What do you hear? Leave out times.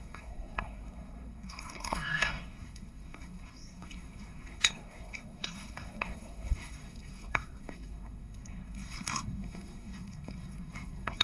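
Irregular sharp clicks and light scraping of kitchen utensils and dishes during food preparation.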